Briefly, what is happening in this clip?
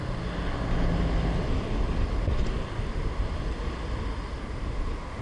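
Wind rumbling on a head-mounted GoPro's microphone while cycling.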